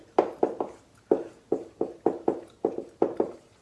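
Dry-erase marker squeaking on a whiteboard as words are handwritten, in short quick strokes about four a second.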